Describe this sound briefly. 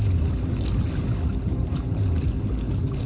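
Boat motor running steadily at one pitch, with wind buffeting the microphone.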